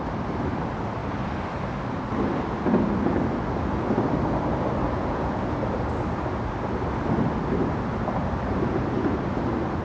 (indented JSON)
{
  "title": "Rottenwood Creek Trail, Atlanta, GA, USA - Under The I-75 Overpass",
  "date": "2020-10-01 16:12:00",
  "description": "Cars, trucks, and other vehicles pass over the I-75 overpass that runs over the Rottenwood Creek Trail. The result is a loud clunking sound that moves from side to side.\nRecorded on the uni mics of the Tascam Dr-100mkiii. Minor EQ was done in post to improve clarity.",
  "latitude": "33.88",
  "longitude": "-84.45",
  "altitude": "228",
  "timezone": "America/New_York"
}